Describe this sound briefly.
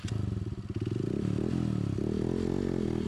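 Motorcycle engine running, its pitch rising and falling as the throttle is worked.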